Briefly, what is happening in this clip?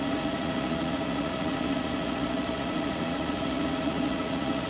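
Steady engine noise of the news helicopter carrying the camera: an even roar with several steady whining tones over it, unchanging throughout.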